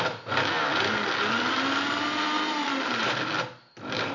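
Electric mixer grinder (mixie) grinding peanuts, dates and honey into a thick peanut butter paste in its small steel jar, worked in pulses: two short bursts, then a run of about three seconds with its pitch rising and falling, a brief stop, and running again near the end.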